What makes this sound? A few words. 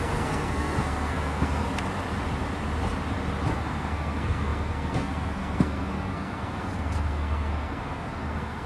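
diesel train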